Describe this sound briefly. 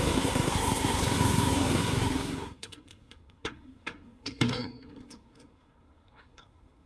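Timbery M120 portable bandsaw mill running steadily, its engine holding a constant note as the blade cuts through a pine log.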